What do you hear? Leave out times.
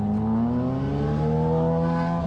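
A sport motorcycle idles steadily while another motorcycle's engine rises in pitch and grows louder as it accelerates past.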